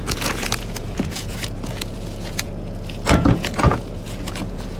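Paper and plastic packaging rustling and crinkling as a padded mailing envelope holding LED bulbs is picked up and carried. There are scattered crackles early, then two louder rustles a little over three seconds in.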